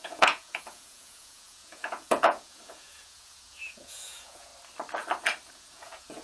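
Wooden blocks of a homemade drilling jig knocking against each other and the wooden workbench as they are handled and refitted, with light clinks of its metal bolt. The taps and clicks come in four short clusters.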